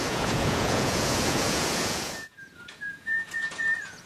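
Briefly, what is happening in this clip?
Surf breaking and washing over a sandy beach, a steady rushing that swells and eases.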